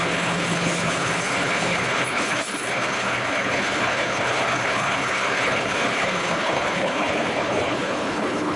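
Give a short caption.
Metal lathe starting up and a parting tool in a Multifix BT25120 parting holder cutting off a spinning metal bar, with hardly any cutting oil.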